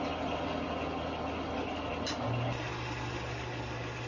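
Steady rush of water through a whole-house iron filter and its PVC line, with a low hum under it: the filter is still letting out the water it has stored. A click a little over two seconds in, after which a louder low hum comes in.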